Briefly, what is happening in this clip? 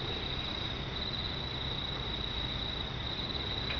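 Night insects, likely crickets, chirring in one steady high-pitched tone, over a faint low hum.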